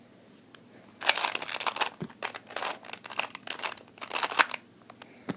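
2x2 Rubik's cube being turned fast, its plastic layers clicking and rattling in three quick runs of turns about a second long each, after a quiet first second: the cube is being scrambled.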